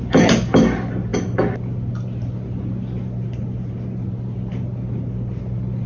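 A few sharp clinks and knocks of tableware, loudest about half a second in: a fork in a ceramic bowl of syrup-soaked mini pancakes and a syrup bottle set down on the table. After that only faint taps over a low steady hum.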